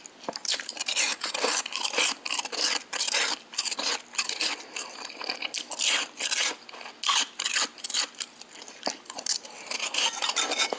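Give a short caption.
Close-up crunching and chewing of soft, snowy ice, in bursts of crackly bites, with a plastic spoon scraping and clinking in a stainless steel bowl.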